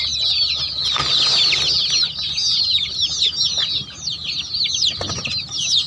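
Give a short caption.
A flock of young country chicks peeping constantly in a dense, high-pitched chorus.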